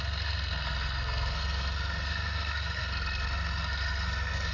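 Farm tractor's diesel engine running steadily as it pulls a tine cultivator across a field, a constant low hum with no change in speed.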